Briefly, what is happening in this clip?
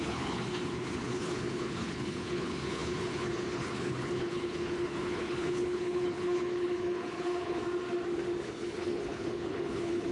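A long freight train's cars rolling past on a curve: a steady rumble and clatter of steel wheels over the rail joints.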